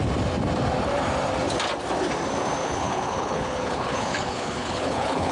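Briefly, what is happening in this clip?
Side-loader garbage truck at work: its engine running and its hydraulic lifting arm whining as it rises and falls, the pitch going up and down with each cycle. Several sharp bangs come as wheelie bins are tipped and knocked against the hopper.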